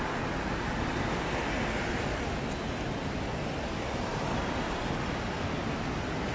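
Steady hum of city street traffic, cars driving past on the road alongside.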